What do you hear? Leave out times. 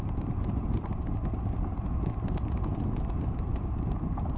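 2011 Mercedes-Benz G55 AMG's supercharged 5.4-litre V8 cruising at steady highway speed, its side exhaust heard close up from a microphone mounted outside the car. The exhaust drone stays even, with no revving.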